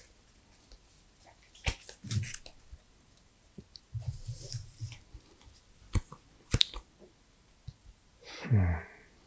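Sleeved playing cards being handled on a playmat: a few sharp clicks and taps as cards and a deck box are set down, with a brief sliding hiss about four seconds in. Near the end comes a short low vocal sound that falls in pitch.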